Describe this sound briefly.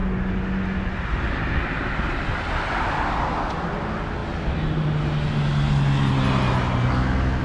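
Road traffic passing close by: cars swell past one after another.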